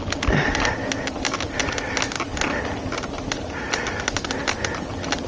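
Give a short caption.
Mountain bike rolling along a dirt trail: tyres crunching over dirt and small stones, with frequent sharp clicks and rattles from the bike over the bumps.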